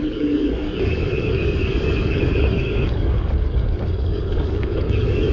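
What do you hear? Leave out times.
Wind buffeting the microphone and the rumble of bicycle tyres on asphalt as a gravel bike rolls along at speed.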